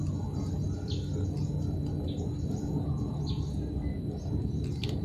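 Outdoor ambience: short high chirps about once a second over a steady low rumble, with a faint steady high-pitched tone.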